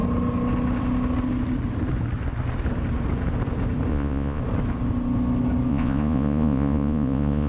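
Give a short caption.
Four-cylinder race car engine heard from inside the cockpit under racing load, its pitch climbing and dropping again and again as the throttle comes on and off.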